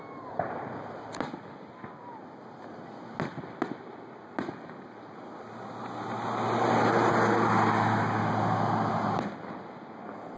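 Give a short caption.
Aerial firework shells bursting overhead, about ten sharp bangs at irregular intervals.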